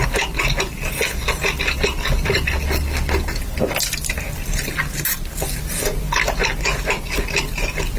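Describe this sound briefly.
Close-miked eating sounds: wet chewing of hot pot noodles and skewered meatballs, with many small clicks of chopsticks against the bowl.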